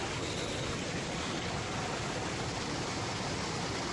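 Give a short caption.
River flowing: a steady rush of water.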